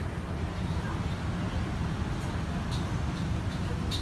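Steady low rumble of road traffic going by, with a couple of light clicks about three and four seconds in.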